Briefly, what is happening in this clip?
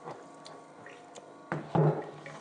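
Knocks and clatter of a plastic Igloo cooler mash tun being handled while crushed malt is mixed into its hot water.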